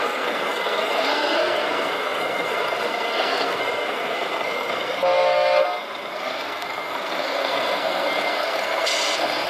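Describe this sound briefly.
Radio-controlled Volvo wheel loader model working its bucket, its motors and hydraulics whining up and down in pitch over and over against a steady mechanical hum.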